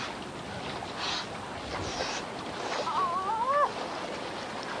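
Water splashing and lapping around swimmers in a seawater rock pool, with short surges of splashing about one and two seconds in. About three seconds in comes a brief, wavering high-pitched cry.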